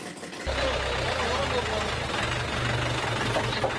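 Mahindra 4x4 jeep's engine idling steadily, starting abruptly about two-thirds of a second in.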